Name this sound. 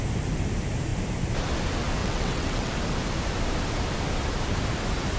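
pink noise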